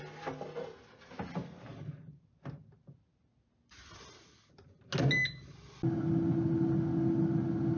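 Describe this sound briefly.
Kalorik air fryer: its basket rattles and scrapes as it is handled.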